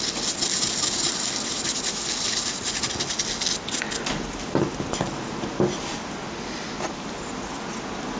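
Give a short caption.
Paintbrush bristles scrubbing in quick, rasping strokes during dry-brushing of a small model terrain wall, in two spells of scratchy brushing. Scattered knocks and taps of the pieces being handled.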